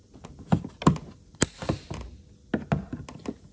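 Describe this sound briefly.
Diagonal wire cutters working on the protruding legs of metal repair staples set in plastic: a series of short, sharp clicks and taps.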